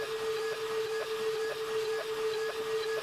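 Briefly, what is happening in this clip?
A Mafell FM 1000 router motor.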